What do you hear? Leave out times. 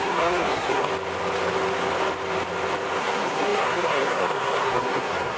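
A 350 cubic-inch V8 MerCruiser inboard engine runs at a steady pitch as the boat moves under way. Water rushes and splashes along the hull in its wake.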